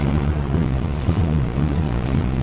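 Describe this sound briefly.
Steady low rumble in a large gym hall, under the muffled footsteps of a rifle drill squad marching on a hardwood floor.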